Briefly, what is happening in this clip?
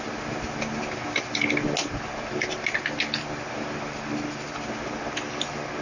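Small clicks and crinkles of a plastic toy-surprise car container and a foil wrapper being handled.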